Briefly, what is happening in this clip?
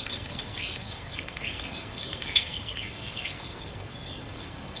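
A nightingale singing a busy, varied run of chirps, whistles and rapid trills over the steady rush of a waterfall.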